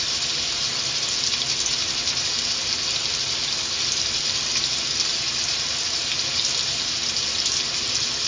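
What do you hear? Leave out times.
Salmon steaks sizzling steadily in olive oil and spices in a frying pan over heat just below medium.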